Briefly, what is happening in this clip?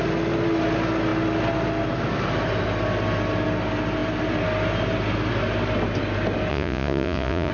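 Diesel tractor engines running steadily at close range.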